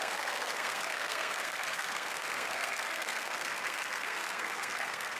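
Audience applauding steadily with dense clapping, easing off slightly near the end.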